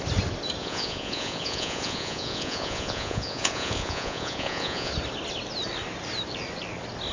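Small songbirds chirping in the background: short high calls about twice a second, turning into quicker falling notes later on. One sharp click comes a little over three and a half seconds in.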